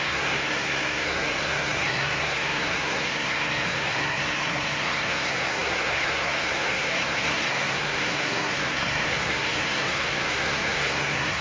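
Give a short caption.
Fishing boat's inboard diesel engine running steadily, a loud, even drone heard close up inside the engine room.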